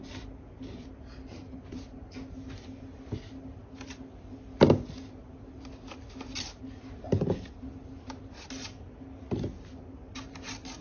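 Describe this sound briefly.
Hard plastic stacking-toy rings being slid off their post and set down one at a time, making irregular soft knocks, clacks and rubbing, with a few louder knocks spread through.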